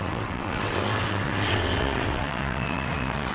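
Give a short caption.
Wind rushing over the microphone while riding a bicycle, a steady noise.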